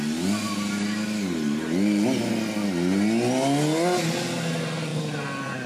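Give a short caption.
Stunt motorcycle's engine revving up and down over and over while it is ridden through stunts, its pitch rising and falling many times.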